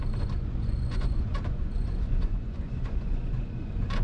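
Suzuki 4x4's engine running at steady low revs, heard from inside the cabin, with short knocks and rattles as it drives slowly over rough, muddy ground. A thin, high, on-and-off tone sounds over it during the first couple of seconds.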